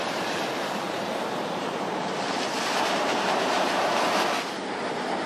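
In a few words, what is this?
wind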